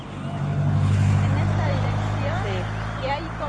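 A motor engine drones low and steady, swelling to its loudest about half a second in and then holding.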